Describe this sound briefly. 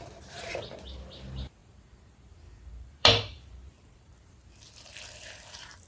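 Chopped bottle gourd pieces tumbling off a wooden board into a clay pot with light clicks.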